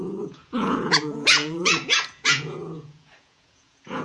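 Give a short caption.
Puppies barking in three bouts of sharp barks, with growling between the barks.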